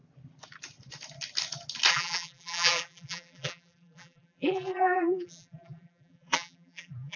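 Foil trading-card pack wrapper crinkling in the hands for about three seconds, a dense run of crackles. A brief wordless vocal sound follows about four and a half seconds in, then a single click near the end.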